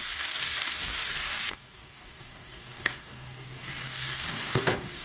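Sausage, bacon and cabbage sizzling in a stainless skillet. About two seconds in the sizzle drops abruptly and turns faint, then a glass pan lid clinks twice against the pan, once with a short ring and again about two seconds later. The sizzle grows louder again as the lid is lifted off.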